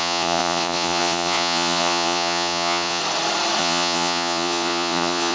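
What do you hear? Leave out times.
Diesel rear-loader garbage truck running.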